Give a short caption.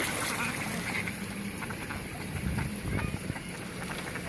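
Mallard ducks quacking.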